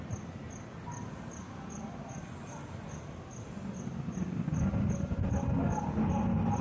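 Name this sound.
thunder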